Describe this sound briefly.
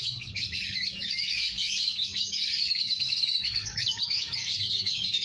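Lovebirds chattering.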